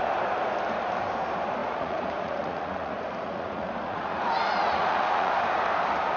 Soundscapes > Other
CRWDReac-SOCCER Millerntor Stadium Crowd Reaction Mood Waves 01 PHILIPP FEIT FCSP 29.546 Sound Of Sankt Pauli
Authentic live recording from FC St. Pauli’s Millerntor Stadium, capturing the natural ebb and flow of 29,546 fans as they react to the unfolding match.
Crowd, Football, Millerntor, Mood, Reaction, SanktPauli, Soccer, Stadium